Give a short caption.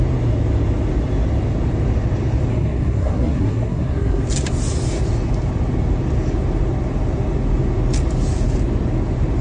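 Truck driving along, a steady low engine and road rumble heard from inside the cab.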